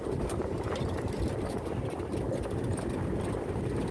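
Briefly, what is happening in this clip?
Steady low rumble of a moving vehicle, engine and road noise heard from inside, with a few light knocks.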